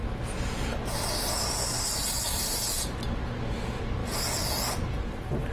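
Aerosol carburetor cleaner hissing through its thin extension straw as it is sprayed into a small-engine carburetor main jet to flush out leftover varnish goo: a hiss of about two seconds starting half a second in, then a brief second spray near the end.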